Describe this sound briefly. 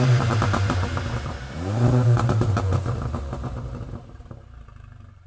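Volkswagen Golf GTI's tuned turbocharged four-cylinder engine revved in place through an ARMYTRIX valvetronic exhaust: three rising blips that fade out, a quiet idle.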